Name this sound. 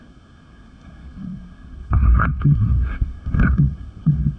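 kayak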